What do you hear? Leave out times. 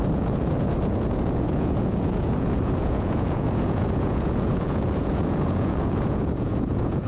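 Onboard sound of a turbocharged Can-Am UTV running hard on a dirt track, with a steady rush of wind and road noise over the microphone.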